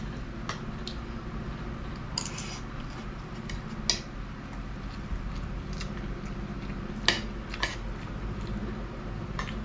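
Spoon and fork clinking and scraping against a plate during a meal of rice and fish: scattered clinks, a quick run of them about two seconds in and the loudest about six and a half seconds in, over a steady low hum.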